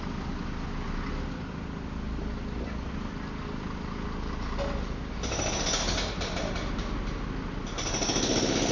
pneumatic drill crushing concrete, making space for a new sidewalk. sputter of a gas generator. (sony d50)
Poznań, Poland, September 2015